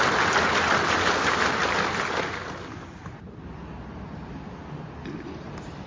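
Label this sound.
applause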